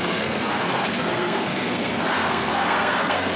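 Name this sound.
punk band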